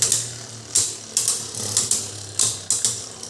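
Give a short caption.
Two Beyblade Burst spinning tops whirring in a plastic stadium.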